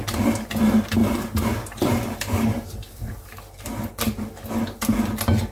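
Wooden spatula knocking and scraping against a glass bowl, with wet squelching, as boiled potato is pressed and mixed into beaten eggs; irregular taps and scrapes, fewer in the second half.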